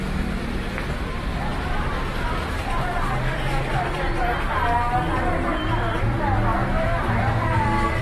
Wufu 4th Rd., Kaohsiung City - walking on the Road
walking on the Road, Various shops sound, Traffic Sound, Convenience Store
Binaural recordings